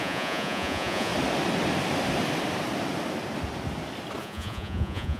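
Ocean surf washing in: a steady rush of breaking waves that ebbs away in the last couple of seconds.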